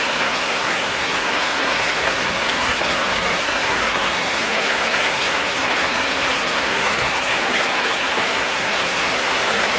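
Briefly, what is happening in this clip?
Steady hiss of heavy rain mixed with the rush of a swollen river.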